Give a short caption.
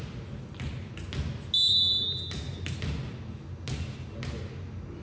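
A volleyball being hit and bounced on an indoor court: a string of sharp thumps, each with the hall's echo, over a steady low hum.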